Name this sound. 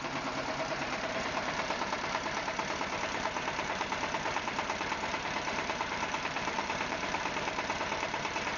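diesel engine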